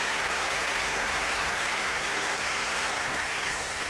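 Large audience applauding, a steady wash of clapping that slowly dies away near the end.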